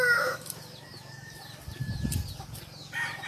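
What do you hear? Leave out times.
Domestic roosters crowing.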